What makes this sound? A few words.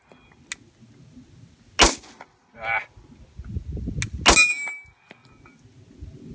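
pistol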